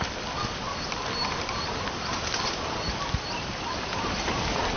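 Outdoor field ambience: a steady hiss with a few soft knocks and faint, short, high chirps repeating through it.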